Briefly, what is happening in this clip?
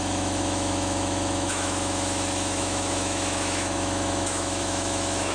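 Spray hissing as a coating is sprayed on, in two long passes.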